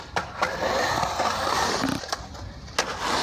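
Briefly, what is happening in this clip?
Skateboard wheels rolling over a concrete bowl, the rolling noise swelling and fading as the rider carves, with about ten sharp clacks of the board and trucks striking the concrete spread through it.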